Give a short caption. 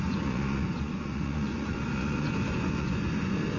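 Electric high-speed inspection train rolling past slowly under its own power, its pantograph on the overhead wire: a steady low rumble from the wheels and running gear, with a few faint clicks.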